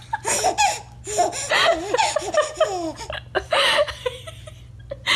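Hearty laughter, coming in several bursts, just after a baby has passed gas.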